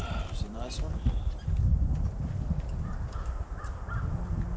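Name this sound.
rumble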